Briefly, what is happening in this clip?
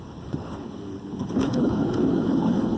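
Fishing reel whirring as a hooked fish is played.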